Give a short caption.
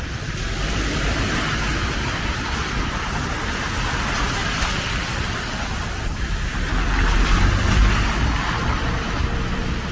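Street traffic noise: cars passing on a city street.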